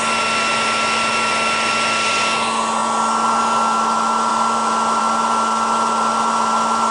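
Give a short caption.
Hair dryer blowing steadily with a whining motor tone and a slightly wavering rush of air.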